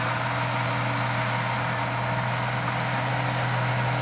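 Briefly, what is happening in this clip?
Big diesel engine of heavy earthmoving machinery running steadily.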